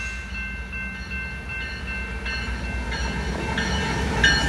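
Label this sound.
crossing bell, train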